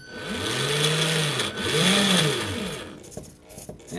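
Small electric drive motor on an RC speed controller spinning up and back down twice, the second run shorter than the first, with a whirring hiss. It is running under RC transmitter control.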